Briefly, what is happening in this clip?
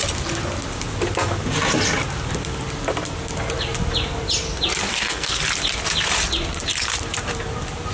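Charcoal fire crackling in a clay stove.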